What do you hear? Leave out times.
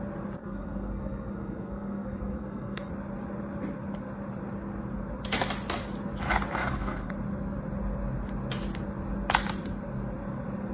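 Thin strips of carved soap crackling and clicking as fingers bend and break them over a plastic box of soap pieces, in a few short clusters of crisp clicks over a faint steady hum.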